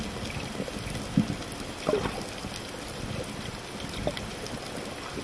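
Underwater ambience heard through a submerged camera: a steady low hiss with a few brief gurgles, the loudest about one and a half seconds in.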